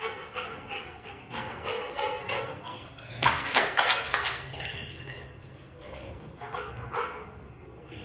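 Rottweiler panting in quick rhythmic breaths, then lapping water from a plastic bucket in a louder wet stretch about three and a half seconds in, before panting briefly again.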